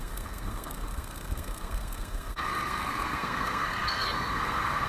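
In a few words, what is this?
waterfall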